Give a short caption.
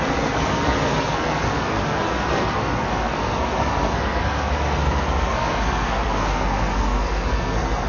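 Road traffic on a wide multi-lane road: a steady rush of tyres and engines.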